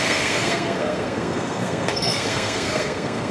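JR Freight EF65 electric locomotive hauling an EF64 rolls past over a steady rumble. Its steel wheels squeal against the rails in two spells, one at the start and another about two seconds in.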